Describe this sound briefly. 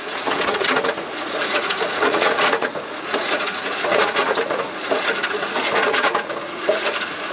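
Skid-steer-mounted Stanley DH-3500 drop hammer pounding a concrete slab: a steady run of knocks and clatter as the weight strikes and the concrete breaks up.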